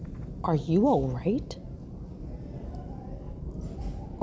Speech > Solo speech
Are you alright? Are you ok?
Low female voice asking if someone is "alright" and "ok" as if after an accident
ok, Are-you-alright, are-you-ok, alright